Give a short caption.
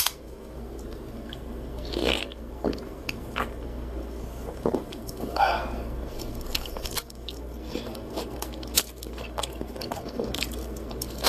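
A person eating chicken curry close to the microphone, chewing and biting, with sharp clicks and knocks scattered throughout, over a steady low hum.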